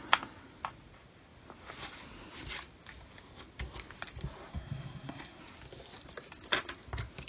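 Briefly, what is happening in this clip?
Card stock and a laminated panel being handled on a cutting mat: faint rustles, scrapes and taps as the card is turned, slid and pressed down by hand, in several short bursts.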